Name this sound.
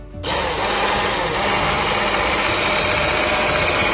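electric mixer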